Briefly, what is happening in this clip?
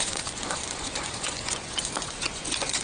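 Beef sizzling and crackling on a charcoal grill, with many sharp clicks and pops. Faint bird chirps sound a few times.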